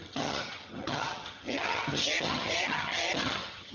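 Strikes landing on Muay Thai pads: five sharp smacks, roughly a second apart or a little less.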